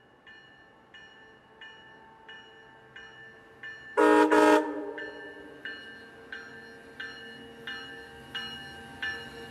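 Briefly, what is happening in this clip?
Amtrak Northeast Regional train approaching behind an ACS-64 electric locomotive.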